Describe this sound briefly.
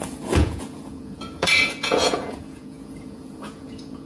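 Kitchen clatter: a run of knocks and clinks as seasoning containers and a bottle are handled and set down around a pot on a glass stovetop.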